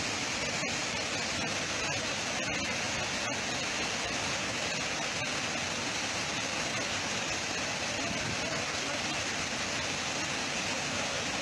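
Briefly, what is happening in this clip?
Muddy floodwater from storm rains pouring over a rocky waterfall, a loud, steady rush of water.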